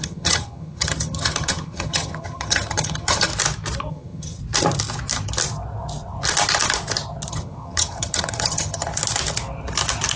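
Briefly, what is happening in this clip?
Small round resin diamond-painting drills shaken out of a plastic bag into a plastic container, clicking and rattling in irregular bursts.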